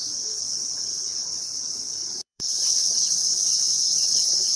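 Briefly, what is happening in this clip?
Insect chorus: one steady high-pitched drone with no break in its rhythm.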